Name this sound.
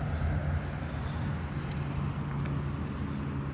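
vehicle engine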